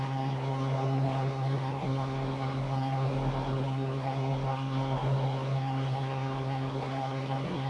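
Air Création Tanarg microlight trike's engine and pusher propeller droning steadily at climb power during the initial climb after takeoff, with a constant hiss over it.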